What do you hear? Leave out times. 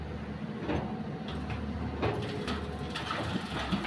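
Hitachi hydraulic excavator's diesel engine running steadily as its bucket digs earth and dumps sand and stones onto a steel sieve over a dump truck bed, with frequent sharp clatters and cracks of stones hitting the screen and the truck body.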